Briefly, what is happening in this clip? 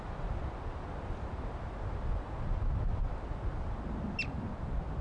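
Wind rumbling on the microphone throughout.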